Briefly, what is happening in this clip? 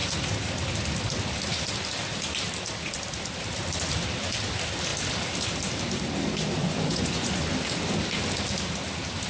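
Steady rain falling on wet pavement: an even hiss with many scattered, sharp drop hits.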